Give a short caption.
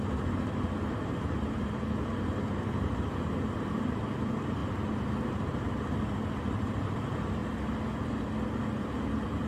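Drag-race cars' engines running steadily while staged at the starting line, a low, even engine note with no revving.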